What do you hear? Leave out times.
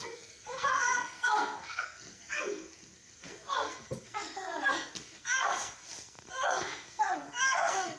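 Children's voices in repeated short shouts and squeals, some sliding in pitch.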